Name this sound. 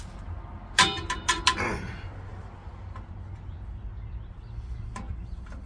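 drum brake hardware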